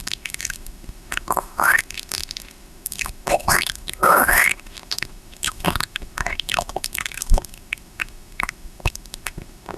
Sound effects > Human sounds and actions
mouth squish noises
My mouth recorded through a measurement microphone into Audient Evo8. Trigger warning, it sounds gross.
splat, squish